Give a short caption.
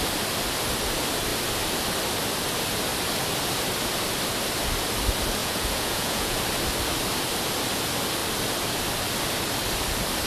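Steady rush of a mountain river flowing over rocks, an even hiss with no pauses.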